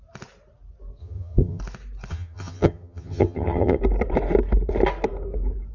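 Rustling and scraping of clothing and gear close to a body-worn camera's microphone as the wearer shifts position, with low rumbling buffets. It starts about one and a half seconds in and is loudest around two and a half seconds in.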